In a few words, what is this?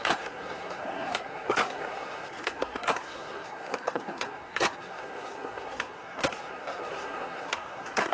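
skateboard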